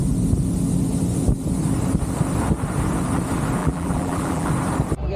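Motorboat engine running steadily under way, with wind noise on the microphone; it cuts off suddenly about four and a half seconds in.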